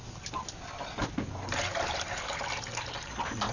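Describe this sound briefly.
Water poured from a small plastic cup into a plastic chicken drinker, trickling and splashing, with small plastic knocks as the containers are handled.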